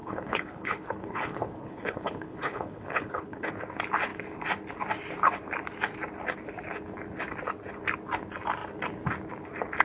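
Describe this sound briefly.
A kitten's paws tapping and scratching at a smartphone screen.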